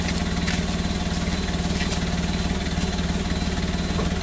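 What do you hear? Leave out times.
Toyota Agya / Daihatsu Ayla exhaust idling, heard close at the tailpipe: a steady, even stream of low exhaust pulses.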